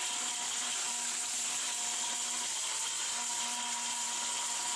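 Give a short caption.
ORPAT mixer grinder's motor running at full speed, its stainless steel jar grinding a dry ingredient into powder.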